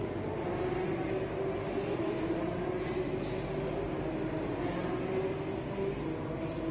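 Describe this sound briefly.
Steady machine noise of commercial kitchen equipment and ventilation running: a continuous rushing hum with a few wavering tones that drift slightly in pitch.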